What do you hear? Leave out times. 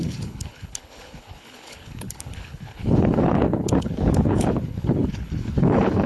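Mountain bike ridden over rough sandstone ledges: knobby tyres and bike rattling and thumping over rock, with scattered ticks and clicks.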